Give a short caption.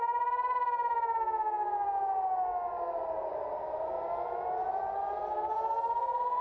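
Air-raid warning sirens wailing.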